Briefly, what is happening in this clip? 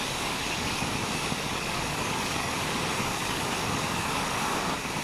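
Two Bengal flares (Nico yellow and blue Bengal torches, F1 youth fireworks) burning side by side, giving a steady hiss.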